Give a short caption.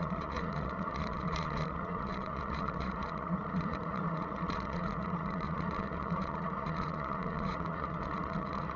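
Steady rumbling noise with constant rattling and a faint steady hum, picked up by a camera moving along a path.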